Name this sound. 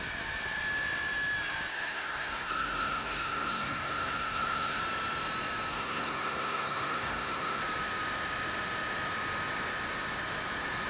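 circular saw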